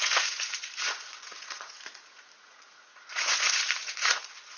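Kitchen foil wrapped around a taped, stuffed paper squishy crinkling as it is squeezed by hand. There are two squeezes: one at the start that fades over a second or so, and another a little past halfway.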